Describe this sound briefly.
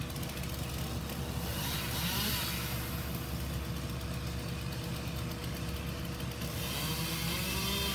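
Chainsaw running and cutting into a tree trunk, its pitch wavering as it works, over the steady drone of a wood chipper's engine.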